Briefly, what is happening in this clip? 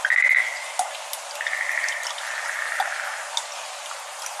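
Schlegel's green tree frogs calling with short pulsed trills.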